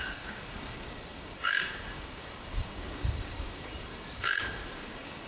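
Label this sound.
toucan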